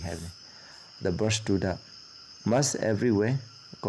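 A man speaking Manipuri in three short phrases with pauses between them, over a steady, high-pitched background tone.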